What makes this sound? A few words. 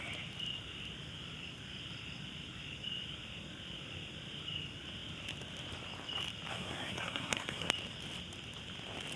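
insects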